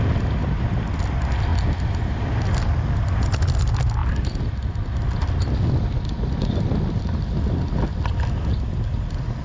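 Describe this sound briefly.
Heavy wind rumble on the microphone of a bicycle coasting at about 40 mph, with tyre noise on rough asphalt and scattered small clicks.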